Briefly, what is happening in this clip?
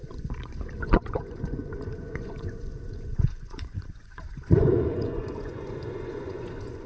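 Underwater water noise while freediving.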